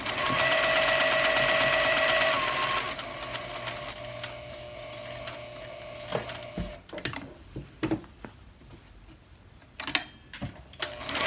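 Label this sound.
sewing machine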